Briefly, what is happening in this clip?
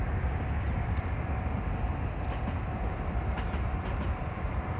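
Boeing 737-800's twin turbofan engines at takeoff power through the takeoff roll and lift-off: a loud, steady deep rumble.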